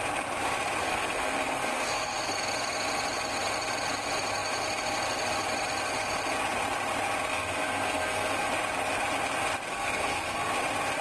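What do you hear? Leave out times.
A circa-1945 Ward 1A capstan lathe running steadily, its drive giving a constant mechanical whine while it turns screw blanks.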